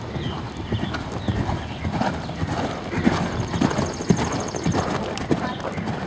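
Hoofbeats of a horse cantering on soft dirt arena footing, a run of dull strikes that grows loudest around the middle as the horse passes close by.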